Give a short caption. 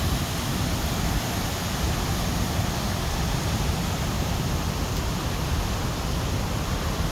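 Mountain torrent rushing over rocks.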